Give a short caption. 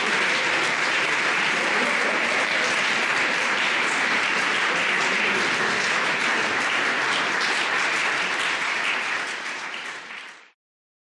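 An audience applauding steadily.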